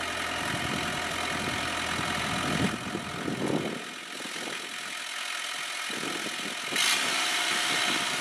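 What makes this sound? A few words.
tractor engine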